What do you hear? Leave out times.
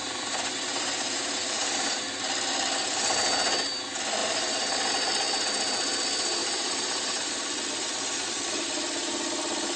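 Wood lathe spinning a bowl blank while a turning gouge cuts the wood: a steady, loud scraping hiss with a few brief dips.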